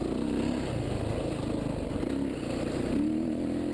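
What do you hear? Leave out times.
Dirt bike engine revving up and down over and over as the throttle is opened and closed.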